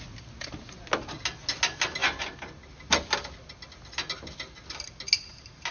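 Irregular light metal clicks and taps from a wrench and brass fittings being worked by hand on an air-conditioner's thermostatic expansion valve, with a sharper click about five seconds in.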